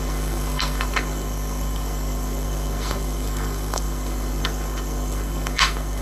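A few separate computer keyboard and mouse clicks over a steady electrical hum, the loudest click about five and a half seconds in.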